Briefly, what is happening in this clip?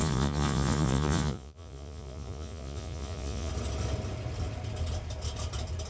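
Boss 302 V8 exhaust running at a vacuum-actuated exhaust cutout.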